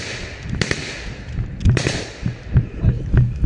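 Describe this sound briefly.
Small-arms gunfire in woodland.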